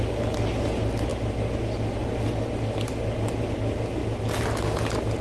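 Mouth-close chewing of a crunchy corn-and-potato hot fry snack stick: scattered crisp crunches, bunched together about four and a half seconds in, over a steady low hum.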